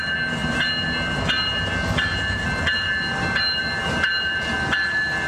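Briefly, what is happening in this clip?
A CN freight train passing close by: two GE ET44AC diesel locomotives rumble past.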